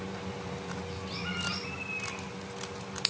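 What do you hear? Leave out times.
Scissors snipping through the leaflets of an areca palm leaf: a few separate cuts.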